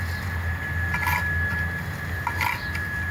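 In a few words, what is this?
putty knife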